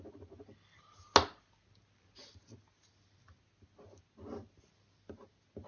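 Schrade tactical survival pen drawing on paper laid on a wooden table: a stretch of continuous scratching at first, then short separate pen strokes. About a second in comes a single sharp knock, the loudest sound.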